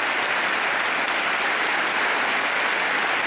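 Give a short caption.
A large audience of students applauding steadily, a dense, unbroken clapping.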